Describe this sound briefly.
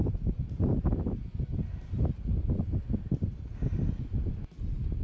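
Wind buffeting the microphone: a loud, low rumble that rises and falls in irregular gusts.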